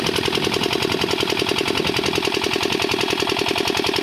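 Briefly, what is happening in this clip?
Small single-cylinder diesel engine driving a water pump, running with a steady rapid chugging.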